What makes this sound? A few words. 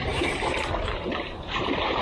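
water splashing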